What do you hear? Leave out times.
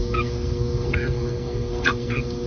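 Chickens giving scattered short, high chirping calls, faint, in two bunches with a lull between.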